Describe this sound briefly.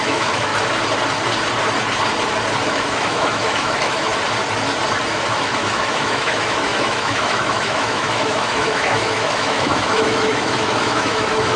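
Aquarium filter and pump running: a steady wash of water noise with a faint hum.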